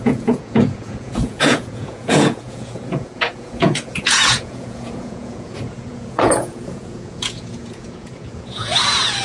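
Scattered knocks and clicks of wood and tools being handled, then a DeWalt cordless drill running for about a second near the end, its pitch wavering.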